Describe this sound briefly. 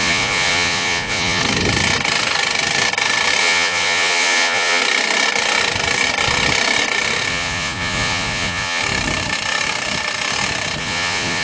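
Hand winch on a sawmill bed being cranked, its ratchet and gears clicking and knocking unevenly as it drags a log up the loading ramps, over a steady mechanical hum.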